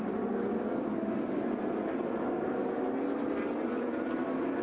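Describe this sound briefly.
Racing superbike engines at high revs as several bikes pass on track, their overlapping pitches rising and falling through throttle and gear changes.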